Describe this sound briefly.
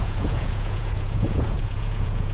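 A motor vehicle running steadily, with road noise and a low engine hum.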